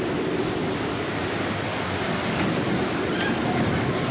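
Water rushing steadily down a log-flume chute.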